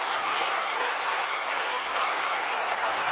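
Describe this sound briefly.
Steady applause from a large standing assembly clapping together, with no break.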